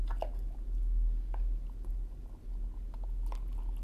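Wooden spoon scraping and scooping thick, oily buckwheat out of a glass jar into a glass bowl: soft wet scrapes with a few light clicks of wood against glass, over a steady low hum.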